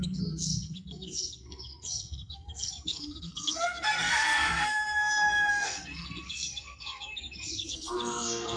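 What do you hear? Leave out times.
Chicks peeping continuously in quick, high chirps, with adult chicken calls over them.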